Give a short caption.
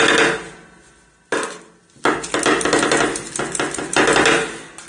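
Two steel scrapers chopping and scraping on the frozen steel pan of a rolled ice cream machine as an Oreo chocolate bar is mashed into the cream base. Sparse clacks and scrapes come first.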